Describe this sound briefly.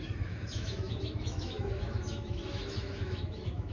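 Birds chirping and calling, many short chirps one after another, with a lower wavering tone underneath.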